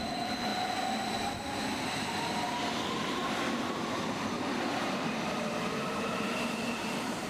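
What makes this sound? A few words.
light rail train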